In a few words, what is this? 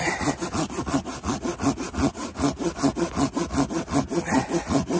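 hand saw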